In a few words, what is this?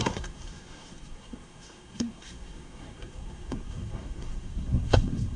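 kayak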